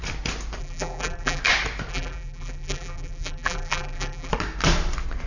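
A deck of tarot cards being shuffled by hand: a run of quick, light card clicks, with a sharper snap about one and a half seconds in and another about four and a half seconds in.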